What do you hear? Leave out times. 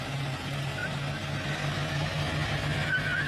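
Engines running hard under load as a New Holland 4710 4×4 tractor and a Toyota Fortuner pull against each other on a tow rope, the vehicles' wheels churning dry dirt.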